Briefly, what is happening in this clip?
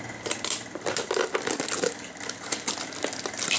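Taped plastic packaging being pulled and worked open by hand, crinkling and crackling irregularly.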